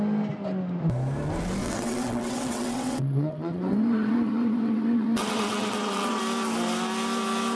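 Honda Civic's four-cylinder engine revving hard at high rpm, its pitch climbing twice as it pulls through the gears, in short edited cuts. For the last three seconds it holds high revs over a steady hiss of spinning tyres in a burnout.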